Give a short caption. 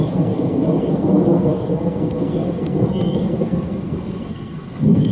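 Thunder rumbling in a long low roll.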